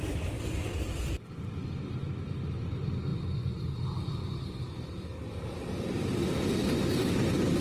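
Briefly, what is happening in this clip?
Passing locomotives, with two abrupt cuts.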